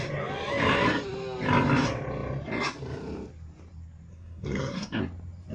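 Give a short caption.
A young crossbred gilt (Pietrain × Landrace × Large White) calling in a string of short bursts with brief pauses, some calls sliding up and down in pitch.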